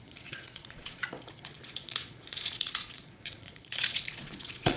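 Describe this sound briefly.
Small plastic figurines clicking and knocking as they are set down and moved about on a wooden tabletop, in many short taps.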